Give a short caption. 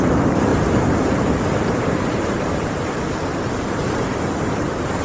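Ocean surf on a beach.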